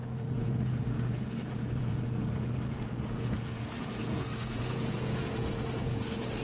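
A steady low drone with a faint, even ticking about three times a second, as a spinning reel is cranked against a hooked fish.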